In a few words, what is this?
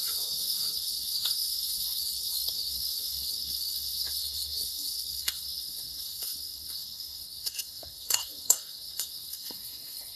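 insects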